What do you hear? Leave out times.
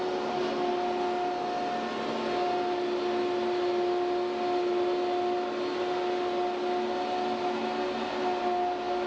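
CNC router machining center running steadily: an unchanging whine over a rushing hiss.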